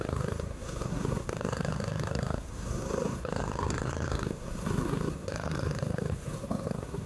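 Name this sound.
cat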